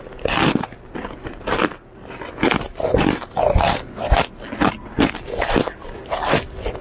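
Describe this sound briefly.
Close-miked biting and chewing of flaky, refrozen freezer frost chunks: many rapid crunches.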